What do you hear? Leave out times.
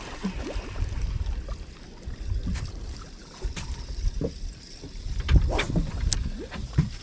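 Small boat on the open sea: wind rumbling on the microphone and water lapping against the hull.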